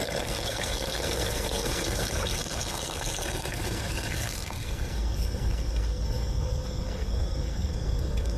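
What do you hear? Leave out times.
Water poured steadily from a vessel into a large aluminium cooking pot of rice and chicken.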